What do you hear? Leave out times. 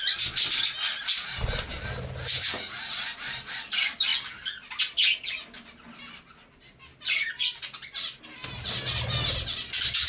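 A flock of budgerigars chattering and chirping, with many short clicks.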